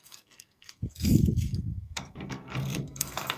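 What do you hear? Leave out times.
Handling noise of a phone camera moved close along a wooden door.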